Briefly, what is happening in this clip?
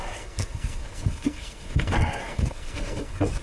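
Irregular knocks and clunks as heat wrap is wound tightly around a 2013 Subaru STI exhaust downpipe held in a bench vise, the pipe bumping against the vise and bench, with short rustles of the wrap in between.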